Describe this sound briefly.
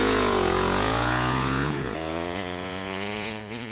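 Small dirt bike's engine revving up and down as it is ridden, its pitch rising and falling again and again.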